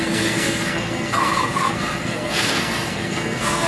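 A loud, steady rumbling noise with brief high squeals, about one and a half seconds in and again near the end.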